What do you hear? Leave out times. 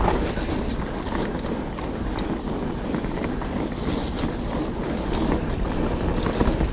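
Full-suspension mountain bike riding dirt singletrack: a steady rush of tyre noise and wind on the microphone, with the bike rattling and several sharp knocks as it hits bumps.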